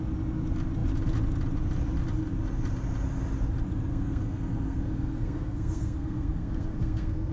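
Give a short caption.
Volvo FM 340 truck's diesel engine running steadily while driving, heard inside the cab with low road rumble.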